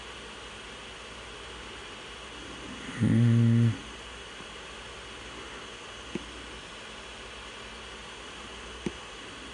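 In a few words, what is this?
humming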